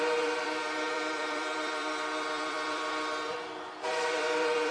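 Hockey arena goal horn sounding to signal a goal. One long blast starts just after the beginning, eases off, and a second long blast begins just under four seconds in.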